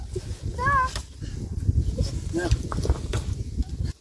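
A tree branch being bent and snapped off by hand, with a few sharp cracks, over a low rumble. A short high call is heard about a second in.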